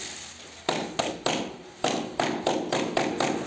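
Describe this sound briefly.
Repeated sharp taps and knocks of a steel trowel against glass mosaic tiles on a pool wall, seating the tiles in the adhesive.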